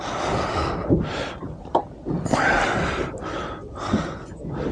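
Breathing close to the microphone: about half a dozen irregular, breathy puffs, some longer and some short, with no words.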